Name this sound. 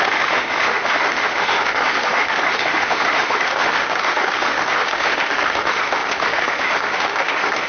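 applause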